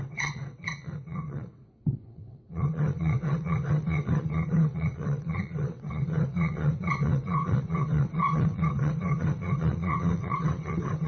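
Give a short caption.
Bow drill working: a tamarack spindle grinding and squeaking in its hearth board, in a steady back-and-forth rhythm from the bow strokes.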